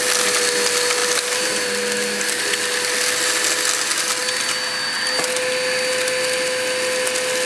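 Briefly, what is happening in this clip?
Insignia bagless upright vacuum cleaner running steadily with a high motor whine, sucking up sand with a gritty rushing crackle.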